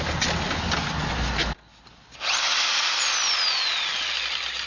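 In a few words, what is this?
angle grinder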